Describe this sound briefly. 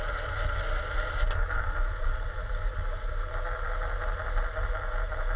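Underwater ambience: a steady drone from a distant boat motor carried through the water over a low rumble.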